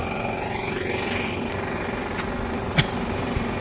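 Steady drone of distant traffic on a highway, with a single faint click about three seconds in.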